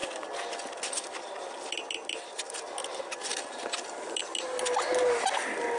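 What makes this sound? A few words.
wrench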